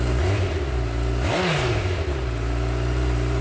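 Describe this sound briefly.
A 2017 Honda CBR1000RR SP's inline-four engine running through its stock exhaust. It idles steadily.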